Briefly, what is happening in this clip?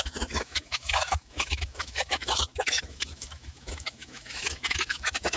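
A knife cutting raw chicken thighs on a plastic cutting board, with irregular taps and scrapes, as pieces of meat are dropped into glass canning jars.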